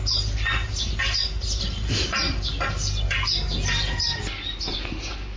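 Small birds chirping: a string of short, quick, falling chirps, about two a second, over a faint low rumble.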